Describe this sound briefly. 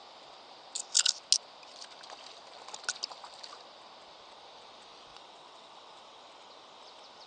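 Steady rushing of a shallow river.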